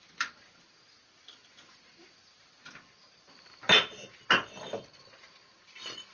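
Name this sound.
bricks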